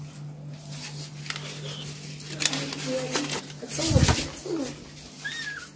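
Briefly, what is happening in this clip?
Newborn kittens mewing faintly as a hand handles them in their nest.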